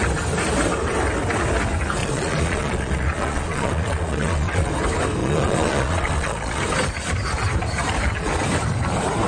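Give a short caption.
Steady wind rush over a bike-mounted microphone with a low road rumble, from a Harley-Davidson LiveWire electric motorcycle cruising at about 50. There is no engine note.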